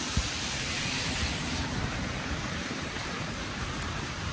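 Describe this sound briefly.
Steady hiss of rain falling on a city street, with wind buffeting the microphone underneath.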